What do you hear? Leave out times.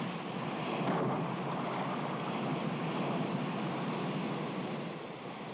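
Storm wind and rough sea in a steady rushing roar.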